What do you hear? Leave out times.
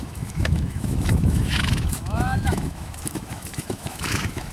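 A horse cantering on grass, its hoofbeats thudding.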